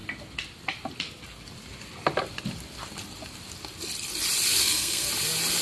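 Wood fire crackling under a cooking pot, with scattered sharp pops. About three and a half seconds in, a steady high hiss sets in and carries on.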